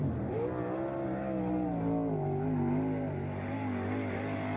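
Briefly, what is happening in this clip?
Winged 410 sprint car's V8 engine running a lone qualifying lap.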